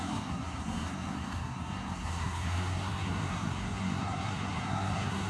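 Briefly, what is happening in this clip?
Komatsu bulldozer's diesel engine running steadily.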